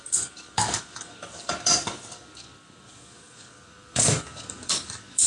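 Metal cookware clinking and knocking as a metal cake tin is lifted out of a kadhai and set down on a wire stand: a few separate clatters, with a pause of about two seconds in the middle.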